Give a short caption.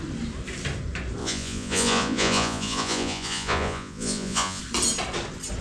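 Dishes and cutlery clinking and knocking together in many short, irregular strokes.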